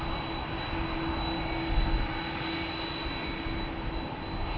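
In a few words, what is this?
jet engine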